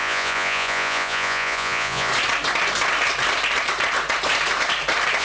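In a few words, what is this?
applause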